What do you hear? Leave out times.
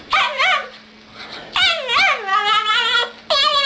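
A small curly-coated dog giving a string of drawn-out, high-pitched whines that waver and glide up and down in pitch.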